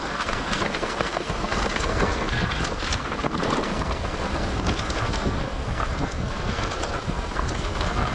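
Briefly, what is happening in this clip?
Wind rushing over the microphone of a mountain bike's handlebar camera as it rides fast over a rough trail, with the tyres crunching on loose stones and the bike clattering over bumps.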